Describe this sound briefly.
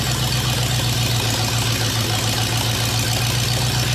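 Freshly rebuilt Ford 8BA flathead V8 running loud and steady on its first start after the rebuild.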